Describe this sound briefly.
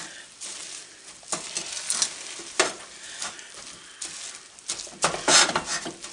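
Wooden spoon stirring crisped rice cereal into melted marshmallow in a stainless steel pot.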